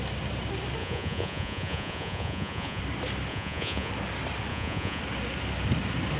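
Steady low rumble of passing road traffic with a constant background hiss and a few faint clicks.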